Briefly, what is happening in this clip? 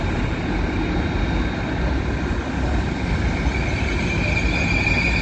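Red double-deck regional train pulling into the station: a steady low rumble.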